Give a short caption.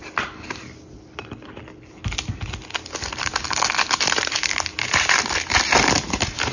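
Light clicks and taps of trading cards being handled.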